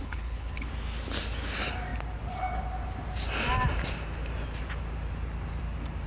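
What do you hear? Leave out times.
Steady high-pitched chorus of insects.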